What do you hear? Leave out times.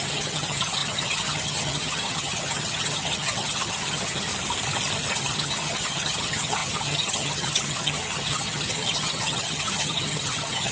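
Steady trickling of flowing stream water, with faint scattered ticks.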